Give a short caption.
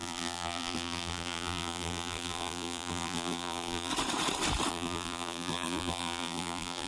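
A steady stream of water gushing from a solar submersible pump's outlet pipe and splashing onto dry leaves and bare ground.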